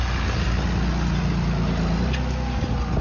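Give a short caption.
Tractor engine running steadily with a low drone, with a couple of knocks and rattles from the machinery.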